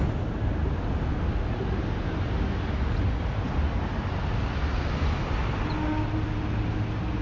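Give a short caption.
Hong Kong double-decker electric tram running along its rails: a steady low rumble of wheels and motor.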